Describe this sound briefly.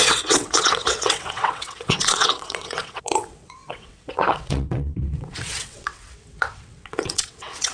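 Close-miked eating of Samyang Buldak Light spicy stir-fried noodles.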